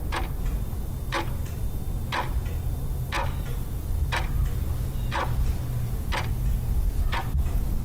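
A clock ticking about once a second over a low, steady hum. The hand mixer's motor whine is not heard.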